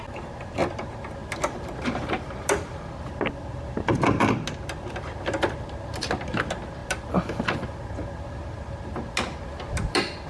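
Irregular metallic clicks and knocks of a hand wrench and loosened parts as a brake master cylinder is unbolted from the brake booster, with a louder cluster of knocks about three and a half seconds in.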